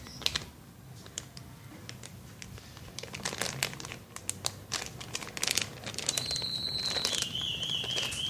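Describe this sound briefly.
Clear plastic packaging bag crinkling and crackling irregularly as a squishy toy inside it is handled and turned over.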